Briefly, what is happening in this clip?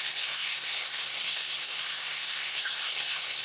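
Whole corn-starch-coated Tai snapper shallow-frying in hot oil, a steady sizzle. It starts quieter.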